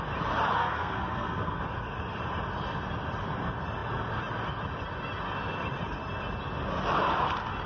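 Steady road and engine noise inside a moving car, with an oncoming vehicle passing about half a second in and another near the end.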